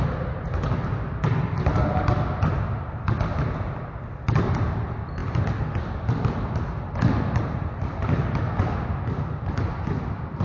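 Several basketballs being dribbled at once on a gym floor: many overlapping, irregular bounces.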